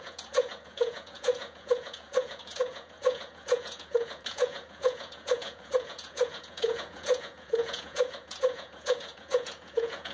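Old single-cylinder horizontal 'desi' diesel engine of the Ruston Hornsby type, with a large flywheel, running steadily while belt-driving a chakki flour mill. Its exhaust beats come evenly, a little over two a second, each with a sharp clack.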